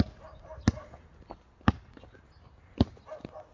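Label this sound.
basketball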